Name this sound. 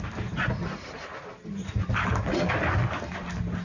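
dog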